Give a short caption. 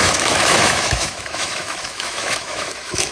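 Large leaves and leafy stems rustling and crackling as they are handled, gathered and stacked into a bundle. The sound is irregular.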